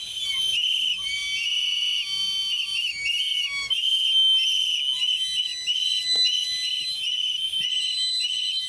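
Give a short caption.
Several small hand-held whistles blown together: one high, steady whistle held under a run of shorter, repeated toots, with other tones coming and going.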